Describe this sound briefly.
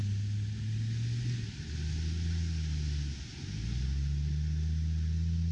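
Diesel Land Rover Discovery engine revving hard under load as it ploughs through deep muddy water, with a steady hiss of splashing water.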